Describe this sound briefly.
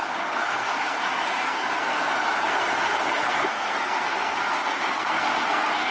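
Sugar cane train running.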